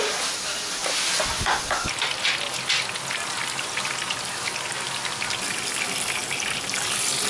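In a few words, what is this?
deep frying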